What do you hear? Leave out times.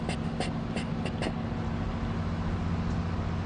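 A motor or engine running steadily with a low hum.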